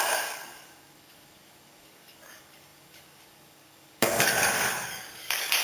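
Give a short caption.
Metal clanking of weight plates hung on a Rolling Thunder grip handle's chain and loading pin.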